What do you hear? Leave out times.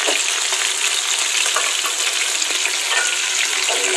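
Tuna steaks sizzling steadily in hot oil in a non-stick frying pan.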